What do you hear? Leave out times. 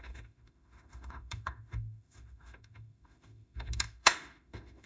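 Toy model Lamborghini being handled: its opening doors, hood and tailgate clicking open and shut, and the model knocking on the floor. The clicks and thuds come in scattered clusters.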